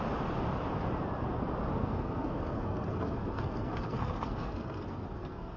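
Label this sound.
car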